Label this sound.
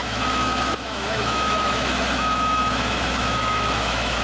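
backup alarm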